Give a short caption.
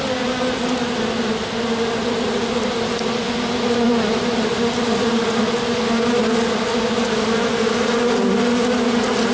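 A small swarm of honeybees clustered on their queen, buzzing close up: a steady low hum that wavers slightly in pitch.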